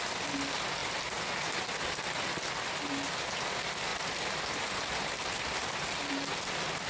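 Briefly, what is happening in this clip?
Shallow stream running over gravel, a steady rush of water with fine splashing.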